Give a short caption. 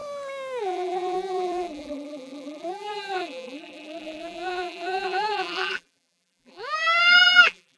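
Ginger domestic cat yowling.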